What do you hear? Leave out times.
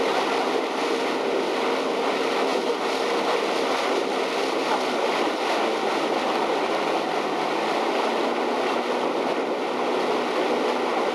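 Boat motor running steadily at a constant speed, mixed with wind and water noise.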